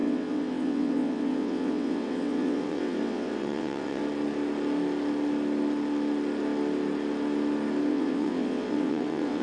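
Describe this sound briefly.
Boat's outboard motor running steadily at one constant speed, its pitch unchanging.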